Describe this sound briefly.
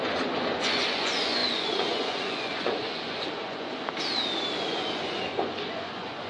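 PKC-800 two-step book case making machine running with a steady clatter and scattered clicks and knocks.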